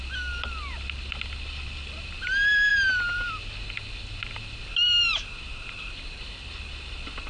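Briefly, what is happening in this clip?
Kittens mewing.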